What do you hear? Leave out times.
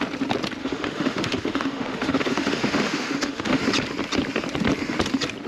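Kona Process X mountain bike running down a rough trail: tyres crunching and clattering over dirt, rocks and roots, with frequent sharp rattles and clicks from the chain and frame, over a steady low buzz.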